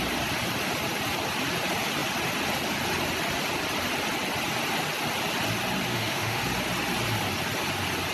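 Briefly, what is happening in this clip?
Heavy rain pouring steadily, with the engines of trucks and cars passing through floodwater about 20 cm deep on the road.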